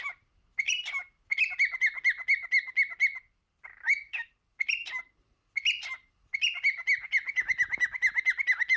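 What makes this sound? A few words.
cockatiel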